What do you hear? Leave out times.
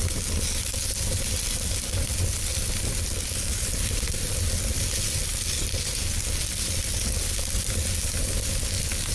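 Wood fire burning in a fireplace: a steady hiss of flames with scattered sharp crackles and pops from the logs, over a constant low rumble.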